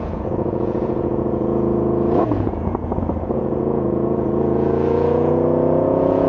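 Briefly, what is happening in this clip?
Yamaha YZF-R1 inline-four sportbike engine through an Akrapovic full exhaust system, revving up and falling back again and again as the bike accelerates and slows. The pitch rises under throttle and drops several times.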